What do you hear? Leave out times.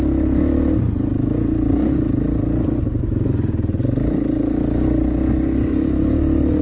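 Dirt bike engine running while riding a trail, its revs rising and falling with the throttle.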